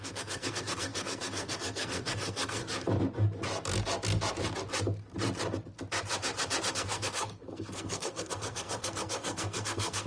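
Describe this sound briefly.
Sandpaper rubbed by hand over a wooden saw handle in quick back-and-forth strokes, in long runs broken by a few short pauses.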